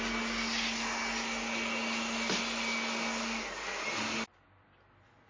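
Portable electric pressure washer running steadily, with one sharp click about two and a half seconds in; the machine noise cuts off suddenly about four and a half seconds in.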